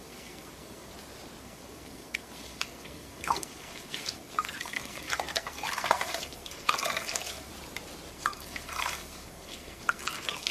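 Wet wool yarn squeezed out by gloved hands over a stainless steel pot, with mordant liquid dripping and trickling back into the pot in irregular splashes from about three seconds in.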